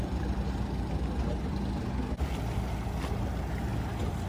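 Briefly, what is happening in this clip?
Low, steady marine engine drone of a vessel manoeuvring in harbour.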